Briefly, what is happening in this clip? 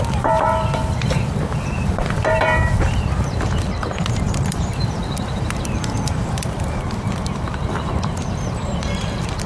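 Wood campfire crackling, with irregular sharp pops and clicks throughout.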